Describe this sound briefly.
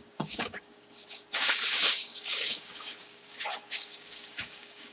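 Thin plastic bag rustling and crinkling in repeated bursts as it is pulled and wrapped around a football helmet.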